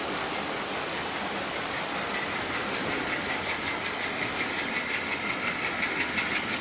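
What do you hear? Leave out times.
WDM-3D diesel locomotive's ALCO 251 diesel engine chugging hard under full load as it pulls a passenger train away from a stop, a fast steady exhaust beat.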